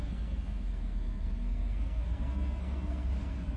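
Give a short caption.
Mercedes-Benz 420SEL's V8 idling at about 1000 rpm from a cold start, heard from inside the cabin.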